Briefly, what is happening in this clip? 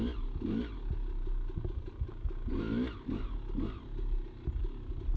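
Dirt bike engine revving up and down repeatedly while riding.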